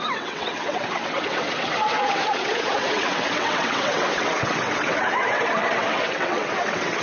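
Public fountain splashing steadily into its stone basin, a constant rush of falling water, with faint scattered voices of people on the square.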